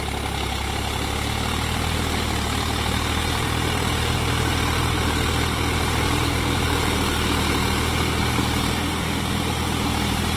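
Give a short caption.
Sonalika tractor's diesel engine running steadily under load while its rear rotary tiller churns through a flooded, muddy paddy field.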